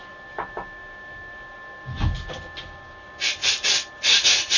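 Compressed-air blow gun blasting chips off freshly milled steel parts in a machine vise: five loud hissing blasts in the last second and a half, the later ones longer. A dull knock comes about one and a half seconds in.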